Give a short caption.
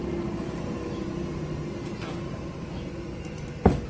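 Band sawmill blade cutting through a box elder log.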